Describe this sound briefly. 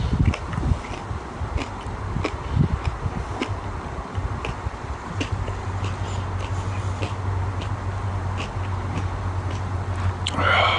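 A man chewing a bite of raw yellow Primo superhot pepper.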